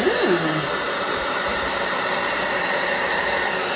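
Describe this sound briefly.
Handheld hair dryer switched on and blowing steadily, a constant rushing air noise used to push out wet acrylic pour paint.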